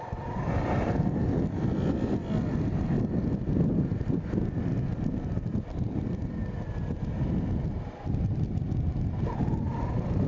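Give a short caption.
Motorcycle engine running on the move, mixed with wind and road noise on the camera microphone.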